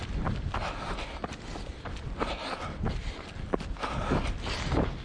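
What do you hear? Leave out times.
A runner's footsteps on grass and a dirt path at a steady jogging pace, with a constant low wind rumble on the microphone.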